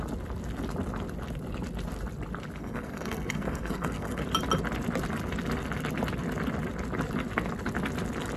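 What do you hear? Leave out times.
Pot of Korean seaweed soup (miyeokguk) boiling hard on high heat: a steady bubbling with many small pops.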